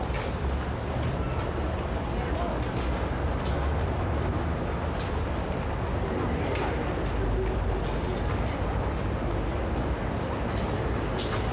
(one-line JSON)
{"title": "Tartu, Raekoja Platz Nov.2009", "date": "2009-11-16 16:30:00", "description": "Town hall square of Tartu Estonia", "latitude": "58.38", "longitude": "26.72", "altitude": "47", "timezone": "Europe/Tallinn"}